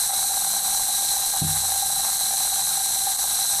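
Magnesium metal fizzing in hydrochloric acid: a faint, steady bubbling as hydrogen gas is given off and the metal dissolves. There is one soft tap about one and a half seconds in.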